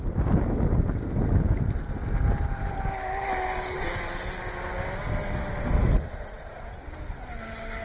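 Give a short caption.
Brushless electric motor of a fast RC speedboat whining as the boat runs across the water, its pitch sliding down and up as it passes and changes throttle.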